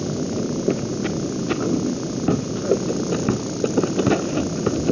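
Footsteps and scattered light knocks on pavement, about a dozen irregular taps, the sharpest about two and a half and three and a half seconds in, over a faint steady outdoor hiss.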